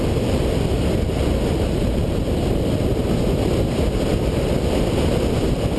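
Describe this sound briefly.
Car driving at speed on an autocross course: a steady, dense rush of wind and road noise, heaviest in the low end, with no clear engine note standing out.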